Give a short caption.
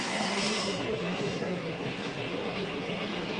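Jet aircraft engines running on the ground.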